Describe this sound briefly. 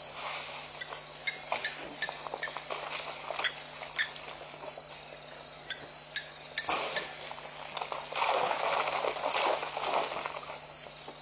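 Waterhole ambience.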